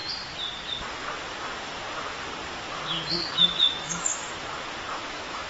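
Male blue-and-white flycatcher singing: two short phrases of clear whistled notes about three seconds apart, the second ending in higher, thinner notes.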